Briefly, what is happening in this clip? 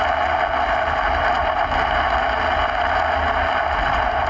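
American Pacemaker 20x192 engine lathe turning a large hydraulic cylinder while a TPG 432 carbide insert cuts a weld bevel.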